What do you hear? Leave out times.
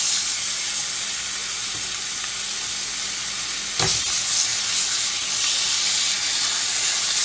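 Marinated fish steaks sizzling as they are laid into hot oil, caramel sauce and fried garlic in a stainless steel frying pan.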